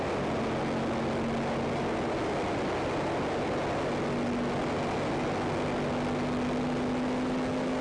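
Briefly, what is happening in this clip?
Ducati M900 Monster's air-cooled L-twin engine running under way, its low note stepping up and down in pitch several times, buried under heavy, steady wind noise on the microphone.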